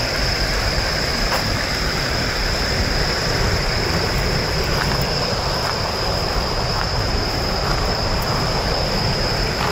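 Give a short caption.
Insects shrilling in one steady high-pitched tone, over the steady rush of a shallow river running over stones.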